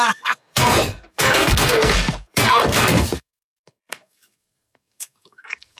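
Three heavy slams of a head being smashed down onto a cafeteria table, about a second apart, starting about half a second in. After them come only a few faint wet ticks.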